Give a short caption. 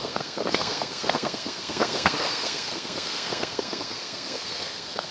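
Churning white water rushing and splashing against an aircraft carrier's hull as it heels in a hard high-speed turn, with repeated irregular splashes, mixed with wind buffeting the microphone.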